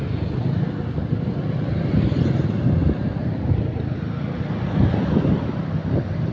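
Wind rushing over a phone microphone on a moving motorcycle, with the motorcycle's engine and road noise running steadily underneath.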